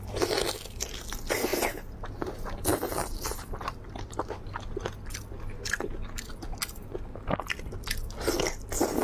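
Close-miked biting and chewing of raw marinated prawns: many short wet clicks and smacks, with several louder, longer wet mouth noises as chunks of prawn are bitten off, over a steady low hum.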